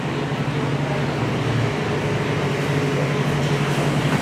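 Steady low mechanical hum over a constant background noise, getting a little louder near the end.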